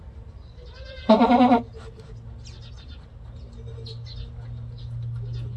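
Boer goat doe in labour bleating once, a short wavering bleat about a second in.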